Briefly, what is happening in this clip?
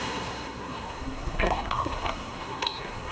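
Surf washing over rocky tidal shallows: a steady hiss of churning sea water.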